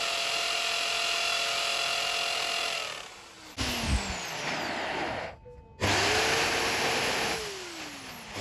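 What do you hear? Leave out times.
Electric drill boring through a brass knife guard clamped in a vise, opening the slot for the blade's tang.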